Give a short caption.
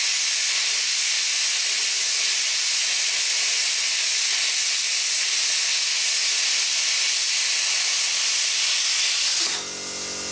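Plasma cutter's arc cutting through 5 mm steel plate on a 110-volt supply at 35 amps.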